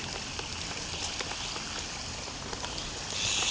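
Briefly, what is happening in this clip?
Small shallow stream trickling with a steady hiss, with faint steps on a stone path.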